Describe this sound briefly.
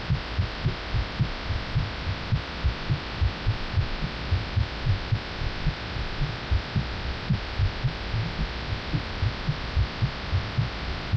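A woman's fast heartbeat, a steady run of low thumps over a background hum and hiss, recorded while she was sick after taking cough medicine.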